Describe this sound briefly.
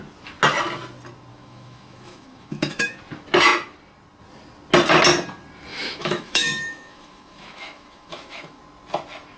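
Chef's knife chopping fresh rosemary on a plastic cutting board.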